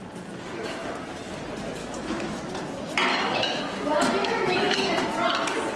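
Chatter of many voices echoing in a large hall, with scattered light clinks and knocks. The voices get louder about three seconds in.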